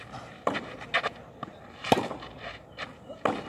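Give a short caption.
Tennis rally on a clay court.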